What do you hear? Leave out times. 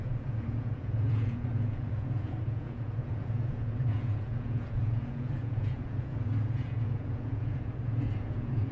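Vaporetto water bus under way: its engine gives a steady low rumble, with the wash of the lagoon water passing the hull.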